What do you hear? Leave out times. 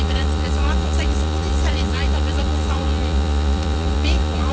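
Loud, steady electrical mains hum on the hall's audio feed, a low hum with a buzzing stack of overtones above it. Faint scattered ticks and rustles sit underneath.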